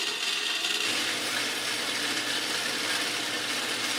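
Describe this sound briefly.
JET horizontal metal-cutting bandsaw running and cutting through steel rectangular tube.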